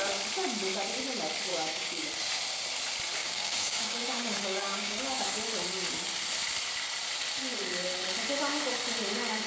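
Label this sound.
frying food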